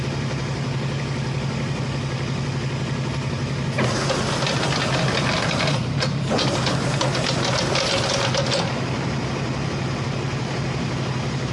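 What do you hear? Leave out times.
Kubota RX-203S compact excavator's diesel engine running steadily.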